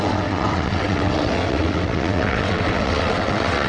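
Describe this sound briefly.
A pack of dirt-track stock cars running together around the oval, their engines making a loud, steady drone whose overlapping pitches rise and fall slightly as the cars work through the turns.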